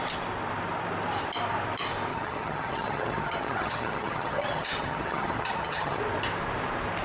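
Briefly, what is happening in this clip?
Spoons clinking and scraping on ceramic plates during a meal, with scattered sharp clinks.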